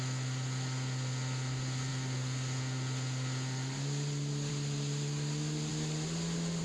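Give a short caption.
Yamaha VXR 1.8 WaveRunner's four-stroke engine and jet pump running at a steady cruising speed, one held engine note with a high whine and rushing water beneath.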